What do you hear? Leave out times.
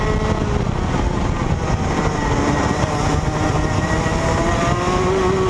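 Rotax Max 125cc two-stroke single-cylinder kart engine at racing speed, its pitch climbing under throttle and dropping off into the corners several times over.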